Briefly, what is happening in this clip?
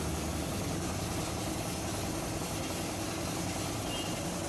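Air compressor running steadily with the hiss of a spray gun painting a tractor wheel rim.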